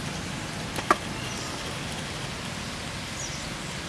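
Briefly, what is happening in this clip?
Outdoor ambience: a steady low rumble with scattered sharp clicks and short high chirps.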